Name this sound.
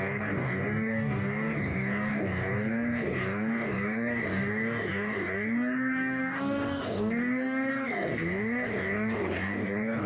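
snowmobile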